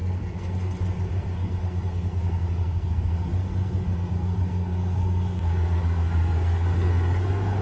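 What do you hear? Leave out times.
Heavy diesel engines of a dump truck and a bulldozer running steadily with a deep low drone.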